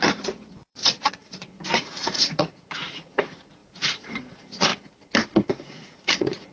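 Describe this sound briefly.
Irregular clatter of taps, knocks and scrapes from cardboard pizza boxes being handled on a counter while pizzas are boxed.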